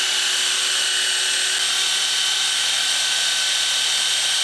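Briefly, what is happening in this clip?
Craftsman belt sander running with a steady high whine.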